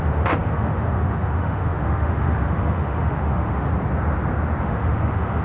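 Twin-engine jet airliner climbing away after takeoff, its engines a steady low rumble.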